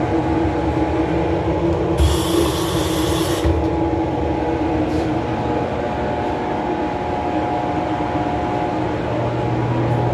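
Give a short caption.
Steady low mechanical hum with several tones.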